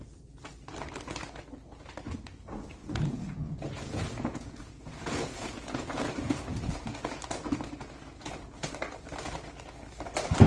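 Paper bag of all-purpose flour rustling and crinkling as it is tipped and shaken, pouring flour into a plastic 5-gallon bucket. There are scattered small knocks and one louder thump near the end.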